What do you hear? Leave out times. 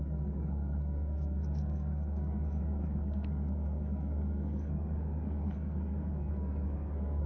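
Car driving, heard from inside the cabin.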